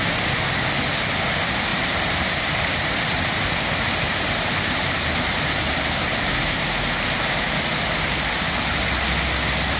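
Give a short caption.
Water from a stone-wall waterfall fountain pouring over the ledges and splashing into its basin, a steady, even rush.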